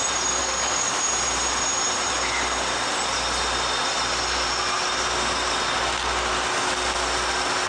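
Distant steam-hauled passenger train, the C58 steam locomotive and its coaches, running slowly with a steady rumble and hiss. A steady high trill runs through it, and the high part drops away near the end.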